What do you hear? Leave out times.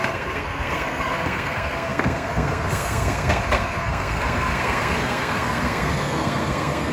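Acco side-loader garbage truck's diesel engine running while its hydraulic arm lifts a wheelie bin, tips it over the hopper and lowers it again, with a few knocks.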